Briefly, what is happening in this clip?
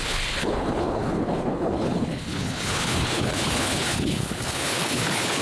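Steady rushing wind noise.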